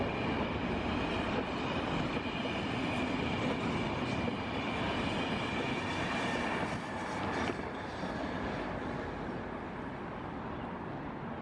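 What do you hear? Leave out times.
KTT double-deck passenger train, hauled by Lok2000 electric locomotives, passing: a steady rumble and clatter of wheels on rail that grows louder.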